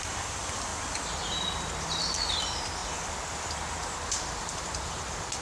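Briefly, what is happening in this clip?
Outdoor woodland ambience: a steady background hiss broken by a few sharp clicks.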